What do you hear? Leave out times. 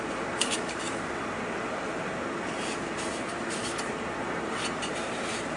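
Knife blade scraping the skin off a fresh ginger root, in many short, irregular scraping strokes over a steady background hum.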